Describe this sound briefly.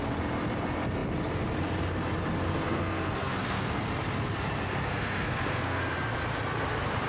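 Motor vehicle driving through city traffic: the engine runs with its pitch rising and falling as it speeds up and slows, over steady wind and road noise.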